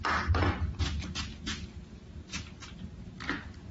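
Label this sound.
spray bottle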